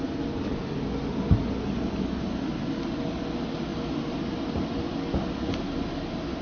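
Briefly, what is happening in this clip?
Steady whirring hum of a parked electric minibus's ventilation fans running.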